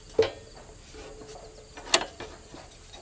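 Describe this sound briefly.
A few clunks of square steel tubing being set against the fence and clamped in a Hercules 14-inch abrasive cut-off saw.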